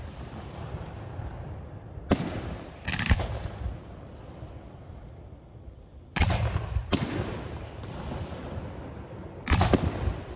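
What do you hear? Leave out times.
Aerial firework shells launching and bursting in a continuous display.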